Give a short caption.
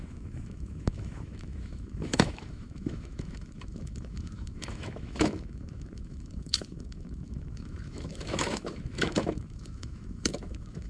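Campfire of dry split wood burning: scattered sharp crackles and pops.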